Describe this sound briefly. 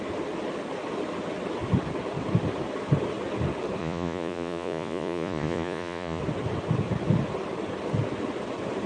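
A steady rushing background noise.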